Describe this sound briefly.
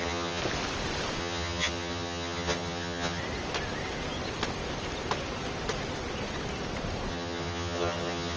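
Outdoor ambience: a steady hiss broken by scattered sharp clicks.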